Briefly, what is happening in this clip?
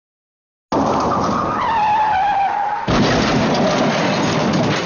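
Several emergency-vehicle sirens wailing up and down at once, overlapping throughout.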